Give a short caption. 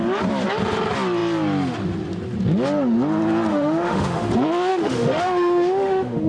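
Race car engine revving.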